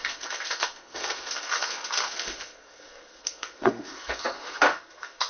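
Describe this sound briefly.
Hoover Dynamic front-loading washing machine tumbling its drum during a rinse: wet, sudsy laundry sloshing and swishing in the water in irregular strokes.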